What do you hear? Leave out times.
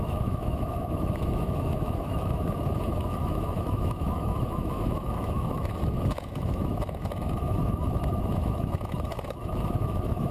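A mountain bike running fast downhill on a dirt track: wind buffeting the mounted camera's microphone and tyres rumbling over the ground, with a few knocks from bumps.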